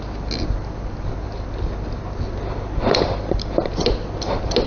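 Light clicks and knocks from a motorcycle's aftermarket clutch lever and its cable being worked by hand while the clutch free play is set. They start about three seconds in, one sharper than the rest.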